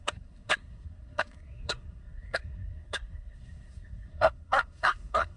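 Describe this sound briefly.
Wild turkey calling.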